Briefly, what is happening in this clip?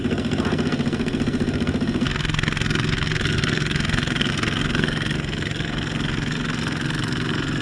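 Single-cylinder Kubota diesel engines of two-wheel walking tractors running under load, hauling loaded trailers through mud.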